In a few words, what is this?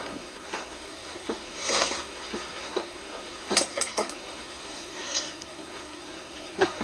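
plastic bag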